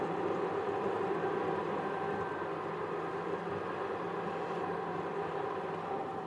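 Steady engine and tyre noise of a car driving along a road, heard from inside the cabin through a dashcam, with a low drone. The noise eases off near the end as the car slows.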